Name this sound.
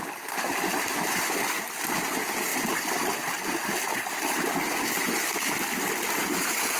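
dog splashing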